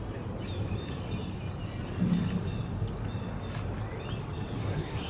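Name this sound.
outdoor ambience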